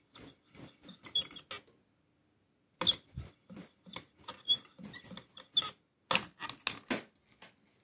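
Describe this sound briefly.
Solder and rosin flux crackling and spitting as solder melts onto a copper plate under the heated tip of a soldering gun, in irregular small clicks with a short pause part-way through.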